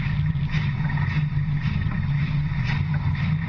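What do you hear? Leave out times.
Running gear of the Škoda-built ČSD class 475.1 steam locomotive at about 100 km/h, heard right at the driving wheels: a steady low rumble with dense clatter from wheels on rail and the coupling rods.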